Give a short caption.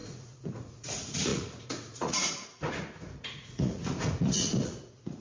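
A claw hammer striking and breaking sheetrock at the edge of a fiberglass tub surround during demolition, in irregular clusters of sharp knocks with short gaps between.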